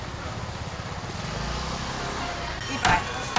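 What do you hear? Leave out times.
Steady low background noise.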